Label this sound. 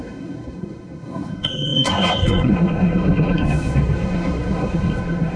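ATV engine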